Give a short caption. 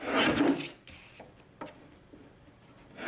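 Guillotine paper trimmer's blade arm slicing through sheets of label paper.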